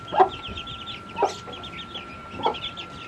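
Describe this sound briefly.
Aseel chickens calling.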